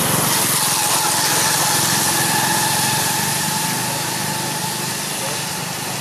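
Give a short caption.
A motor vehicle engine passing by, faint.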